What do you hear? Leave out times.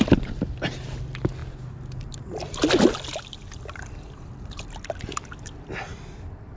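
Boots scuffing and knocking on shoreline rocks at the water's edge.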